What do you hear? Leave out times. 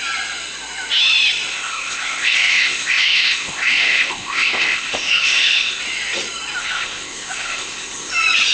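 Tropical forest ambience: birds calling.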